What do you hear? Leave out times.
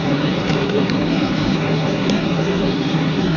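A steady low machine hum, with a few light clicks as a clear plastic plasma lighter is handled.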